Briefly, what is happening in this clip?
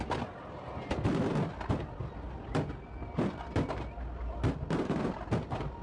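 Aerial fireworks bursting overhead in a rapid, irregular string of bangs and crackles over a steady low rumble.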